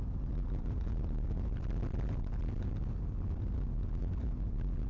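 FPV racing quadcopter in fast flight, heard through its onboard microphone: a loud, steady rumble of wind buffeting and motor noise.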